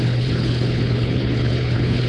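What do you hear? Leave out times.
A steady, unbroken diesel engine drone with a strong low hum from the 33-ton truck-mounted crane, running during the lift.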